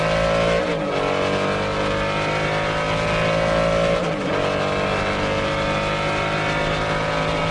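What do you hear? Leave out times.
Lola T70 Mk III B's 450 hp Chevrolet V8 at racing speed, heard from inside the cockpit. The revs climb and fall back sharply several times through the gear changes.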